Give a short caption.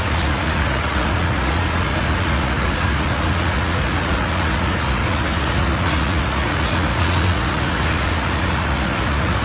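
Steady low mechanical hum with an even background hiss, unchanging throughout.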